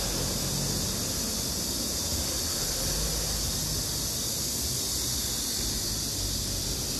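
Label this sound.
cicadas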